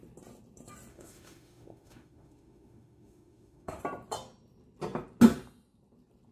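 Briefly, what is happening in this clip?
A metal ladle stirring soup in a stainless-steel stockpot, knocking against the pot.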